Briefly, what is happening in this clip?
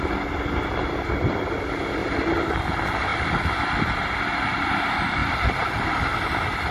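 Krone Big X 630 self-propelled forage harvester chopping grass, with a Fendt Vario tractor and loader wagon running alongside.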